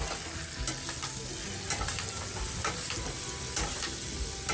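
Butter and fat sizzling in a hot pan around a seared lamb shoulder steak as it is butter-basted. A metal spoon clicks against the pan about once a second.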